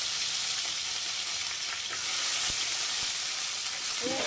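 Shallots and green chillies sizzling in hot oil in a clay pot: a steady frying hiss with a few light knocks.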